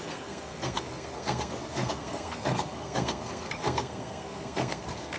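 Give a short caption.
Aerocut X cutter/slitter/creaser running through a sheet-fed cutting job, slitting printed sheets into 3x3 postcards.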